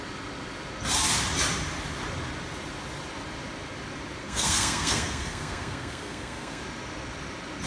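Compressed air hissing in short bursts, about every three and a half seconds: each a loud hiss and then a shorter second one, three times in all. A steady low hum runs underneath.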